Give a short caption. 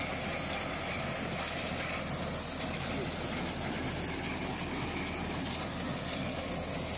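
Tractor engine running steadily under load, driving a PTO-powered corn sheller as ears of corn are fed through it. The engine's steady low hum sits under a loud, steady high hiss from the spinning sheller.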